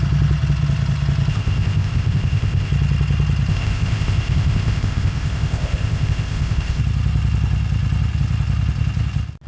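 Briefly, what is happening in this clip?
Dynotec-tuned Moto Guzzi Le Mans racing motorcycle's air-cooled V-twin running steadily at idle, loud and even.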